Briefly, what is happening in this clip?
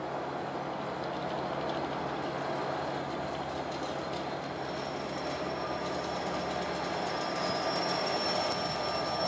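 Class 67 diesel-electric locomotive drawing slowly past with its coaches, its two-stroke V12 engine a steady drone that grows louder as it nears.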